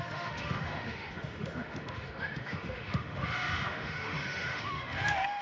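Basketball being dribbled on a hardwood gym floor, with a run of short knocks, and sneakers running the court. Voices call out over it, loudest about halfway through.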